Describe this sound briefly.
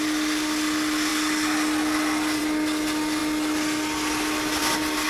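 Shop vacuum running steadily with a motor whine, used at the door to pick up sanding and scraping dust.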